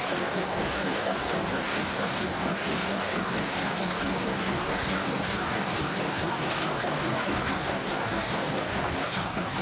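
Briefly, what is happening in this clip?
Bavarian S 3/6 four-cylinder compound express steam locomotive passing close at speed with a train: fast, even exhaust beats over the rumble and clatter of wheels on rail. It gives four beats per wheel turn; only two of its four cylinders are heard, the others running silently.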